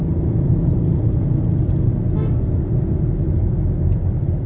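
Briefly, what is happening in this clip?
Steady low rumble of road and engine noise heard inside a moving car's cabin while driving through town traffic.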